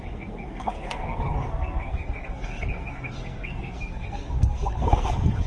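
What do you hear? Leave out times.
A bird calling.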